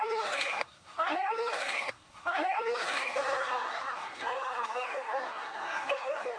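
People laughing hard, a steady stretch of giggling and snickering, broken by two short drops about a half and two seconds in.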